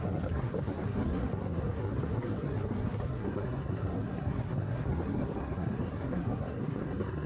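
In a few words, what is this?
vehicle engine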